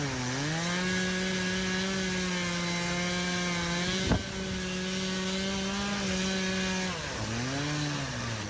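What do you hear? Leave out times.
Chainsaw running hard as it cuts through a fallen tree's branches.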